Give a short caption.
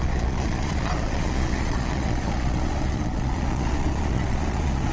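The about 4-litre diesel engine of a Sonalika Tiger DI 55 tractor runs steadily at low rpm under heavy load. The straw reaper it drives adds a dense, even machinery noise over the engine's low hum.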